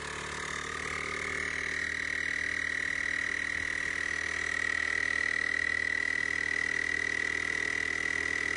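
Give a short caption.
Brookstone 12-volt portable air compressor running steadily with a high whine, pumping air into a car tire.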